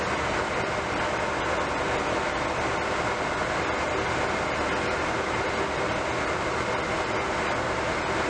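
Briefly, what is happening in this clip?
MARC commuter train standing close by with its diesel engine running.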